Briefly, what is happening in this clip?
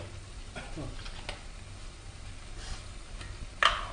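Taro pieces sizzling as they fry in oil in a steel kadai.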